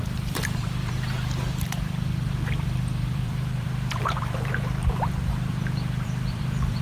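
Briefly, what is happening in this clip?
Water trickling and sloshing around a kayak, with scattered small drips and knocks, over a steady low hum.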